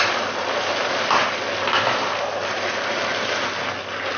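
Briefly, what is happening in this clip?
A wooden spoon stirs and presses dry ramen noodles down into a stainless steel pot over a steady sizzle from the pot.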